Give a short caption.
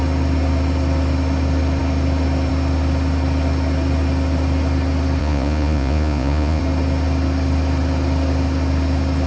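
AEG Öko-Lavamat 76740 front-loading washing machine in its final spin, set to 1600 rpm: the drum and motor run at a steady high speed, a constant drone with a steady low hum that neither rises nor falls.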